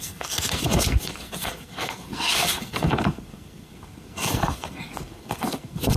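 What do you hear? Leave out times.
Paper notebook pages being turned and handled, in several crackling, rustling bursts with short pauses between.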